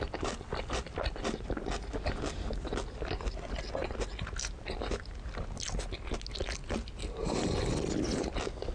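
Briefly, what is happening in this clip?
Close-miked eating: a run of crunchy bites and chewing, many short crisp clicks.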